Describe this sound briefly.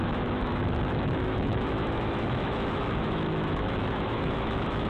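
125cc four-stroke pit bike engine running under way, its pitch rising and falling as the throttle is worked, over a constant rush of noise.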